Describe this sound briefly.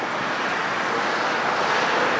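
Steam locomotive RX207 running slowly away along the track: a steady rumble and hiss.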